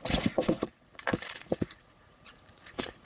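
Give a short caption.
Thin electrical wires being handled and sorted by hand.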